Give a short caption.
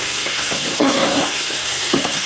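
Power tools running in several separate stretches, some with a high whine, with knocks of wood being handled in between.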